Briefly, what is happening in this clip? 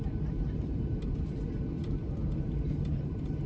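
Cabin noise inside a Boeing 737-800 taxiing, its CFM56-7B26 turbofans running at low taxi thrust as a steady rumble.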